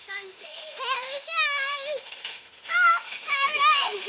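Young children's high-pitched shouts and calls as they play, one drawn out for about half a second halfway through.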